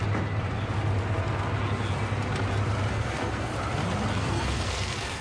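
Steady low rumble of vehicle engines running, with one engine's pitch rising briefly about three and a half seconds in.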